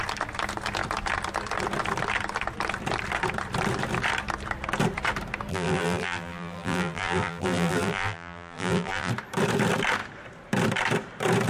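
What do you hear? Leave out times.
Crowd applauding with a dense patter of hand claps.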